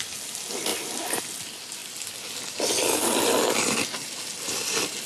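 Naengmyeon noodles being slurped, in a few short slurps and one louder, longer slurp about two and a half seconds in, over a faint steady hiss.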